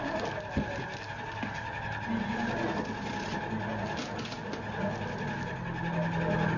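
Cardboard shipping box being slit open with a box cutter and its flaps pulled back, the tape and cardboard giving a few sharp scrapes and rips. Under it runs a steady, fairly loud whining hiss.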